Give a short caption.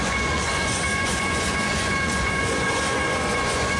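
Coal train hopper cars rolling steadily past on the rails, a continuous rumble with wheel clatter, over a steady high ringing of several tones.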